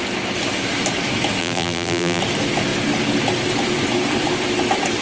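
Peach brandy pan sauce simmering in a skillet: a steady bubbling hiss with small scattered pops.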